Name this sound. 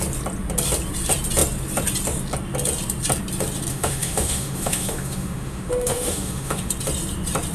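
stirring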